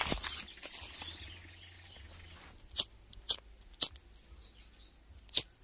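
Dry brush rustling at the start, then four sharp, separate snaps about three, three and a half, four and five and a half seconds in: dry twigs and dead leaves cracking in dry undergrowth.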